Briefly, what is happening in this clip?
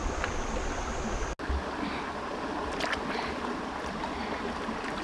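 Shallow stream water running and trickling over rocks.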